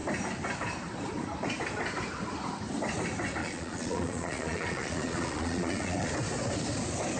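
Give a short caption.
Loaded CSX coal train's freight cars rolling past at close range: a steady, loud rumble and clatter of steel wheels on the rails.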